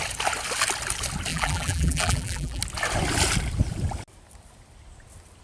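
Legs wading and splashing through shallow muddy water, in a run of heavy sloshing surges. The splashing cuts off abruptly about four and a half seconds in, leaving only faint outdoor background.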